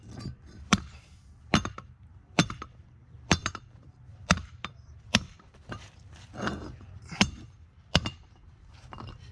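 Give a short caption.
Metal ingot mould knocked upside down against a concrete paver to free a freshly cast aluminium ingot.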